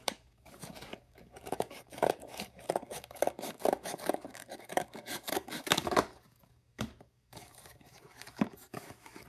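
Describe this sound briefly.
A cardboard shipping box being opened by hand.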